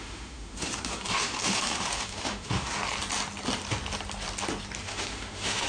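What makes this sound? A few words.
dog fur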